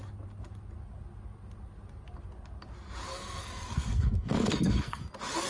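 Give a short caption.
Small Zenoah two-stroke brushcutter engine, with no muffler fitted, being started: three short, loud bursts as it fires briefly.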